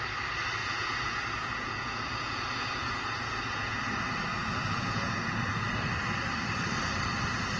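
Boeing 717's two rear-mounted Rolls-Royce BR715 turbofans running as the jet rolls along the runway toward the listener: a steady high whine over a broad jet rush. The low rumble grows stronger about halfway through.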